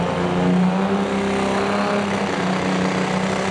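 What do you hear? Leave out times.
Pro stock pulling tractor's turbocharged diesel engine at full throttle, hauling the weight-transfer sled down the track.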